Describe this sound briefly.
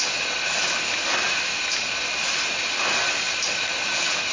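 Electric letterpress printing press switched on and running.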